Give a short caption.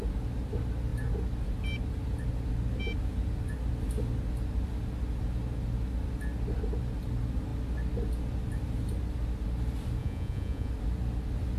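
Sci-fi spaceship interior ambience: a steady, deep machinery and fan hum, with a few faint short beeps scattered through it.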